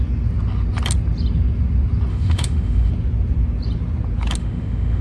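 Ox Tools dual thrust caulk gun being pumped to push out silicone: sharp clicks of the trigger and plunger mechanism, three loud ones about one and a half to two seconds apart, with fainter clicks in between.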